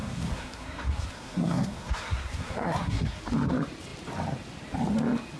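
Two dogs play-fighting, growling in a string of short, rough bursts, with the loudest growls in the middle.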